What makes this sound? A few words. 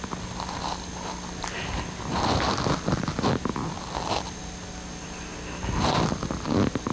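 body movement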